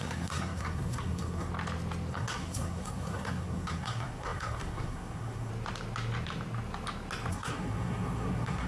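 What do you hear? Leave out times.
Clear plastic film crinkling and crackling under gloved hands as wet carbon fiber and foam core strips are pressed into place: irregular small clicks, over a steady low hum.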